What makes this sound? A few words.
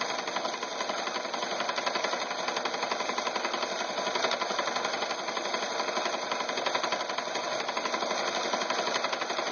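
sewing machine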